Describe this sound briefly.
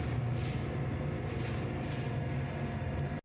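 Steady low drone of ship's machinery with a hum of several fixed tones, heard from inside a steel lube oil sump tank.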